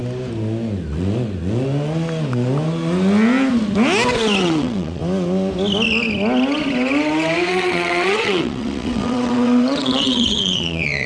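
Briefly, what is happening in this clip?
Stunt sport motorcycle engine revving hard, its pitch rising and falling again and again as the rider works the throttle, with the rear tyre squealing several times as it slides on the pavement.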